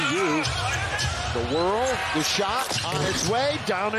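Broadcast audio of an NBA game: a TV announcer talking over a basketball being dribbled on a hardwood court, with a few sharp bounces between the phrases.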